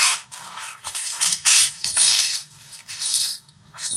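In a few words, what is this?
dry leaves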